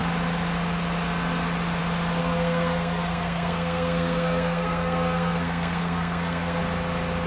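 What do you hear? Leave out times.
Case IH 2388 combine's diesel engine running steadily as the machine moves slowly: a steady low drone with fainter higher tones that come and go.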